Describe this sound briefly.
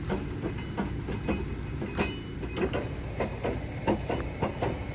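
A heavy vehicle's engine idling steadily.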